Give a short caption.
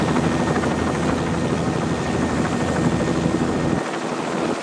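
Helicopter rotor and engine noise heard from the open, doors-off cabin as it hovers just above the landing pad, a steady loud rush with a few steady tones running through it.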